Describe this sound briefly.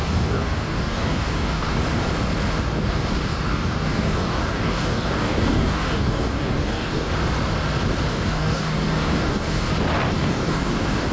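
Kawasaki Z650's parallel-twin engine running under way, largely buried under steady wind noise on the microphone.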